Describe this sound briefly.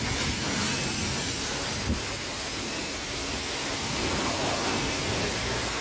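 Self-serve car wash high-pressure wand spraying water onto a car, a steady hiss of spray.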